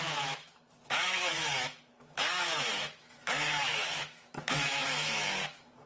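Immersion blender motor run in six short pulses of about a second each, puréeing cooked chickpeas with sesame seeds, garlic, spices and olive oil into thick hummus; its pitch rises and falls within each burst.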